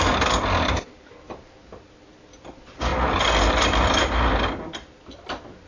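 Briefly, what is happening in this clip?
A bench vise being cranked shut on the clutch roller plate, in two stretches of rattling, grinding metal.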